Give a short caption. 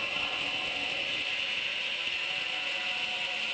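Angle grinder with a thin cutoff wheel cutting through a steel-and-copper Cu Mai damascus billet held in a vise.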